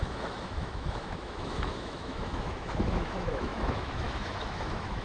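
Wind buffeting the microphone over the wash of sea waves against a breakwater, a steady low rumbling rush.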